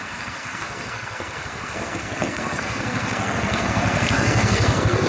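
Wind buffeting the microphone, a low fluttering rumble that swells and grows louder over the last couple of seconds, over a steady outdoor rushing noise.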